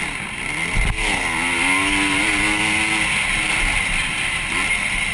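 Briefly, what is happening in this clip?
Motocross dirt bike engine, close to the camera, revving up and falling back over and over as the bike accelerates and shifts through the gears.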